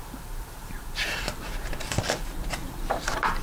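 Pages of a picture book being turned and handled: a dry paper rustle with several light clicks and flicks, loudest near the end.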